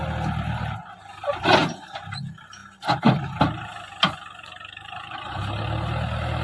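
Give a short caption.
Kubota 45 DI four-wheel-drive tractor's diesel engine labouring as it hauls an overloaded trailer of potato sacks through soft field soil, its note swelling and easing.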